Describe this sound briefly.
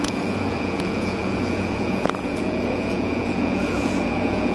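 Commuter electric train standing at a station platform, its onboard equipment giving a steady low hum.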